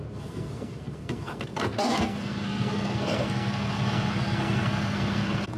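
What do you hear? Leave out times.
Tow truck engine running steadily.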